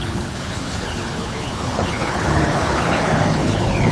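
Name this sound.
outdoor ambience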